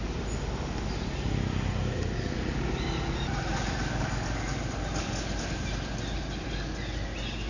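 Outdoor ambience: a steady low rumble that swells slightly about one and a half seconds in, with faint high chirps in the middle.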